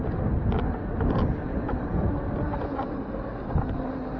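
Bicycle rolling along a city bike lane: steady road rumble and wind on the microphone, with a few sharp clicks and rattles from the bike and camera mount over bumps.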